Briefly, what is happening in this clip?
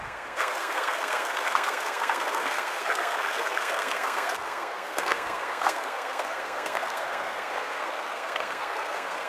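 Shallow rocky creek running over stones.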